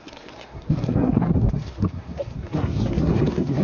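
Paper gift bag and tissue paper rustling and crinkling as a present is unwrapped, starting loud and close about a second in.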